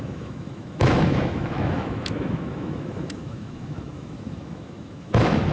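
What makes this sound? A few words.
fireworks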